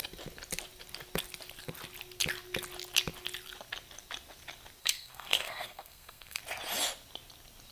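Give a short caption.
Close-miked eating sounds: sharp crunching bites into crisp papad, a dozen or so at irregular intervals, with chewing in between.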